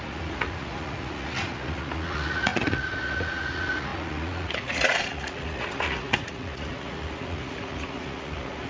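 Dishware being handled on a cafe counter over a steady machine hum: scattered clinks and knocks of glass and china, the loudest a little past halfway. The background hum changes to a higher steady tone partway through.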